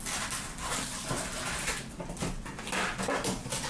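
Hockey card pack wrapper rustling and crinkling as the pack is torn open and the cards are pulled out and handled. There are irregular sharp crackles, the loudest about three seconds in.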